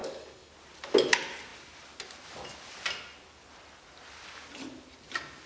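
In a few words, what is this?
metal knocking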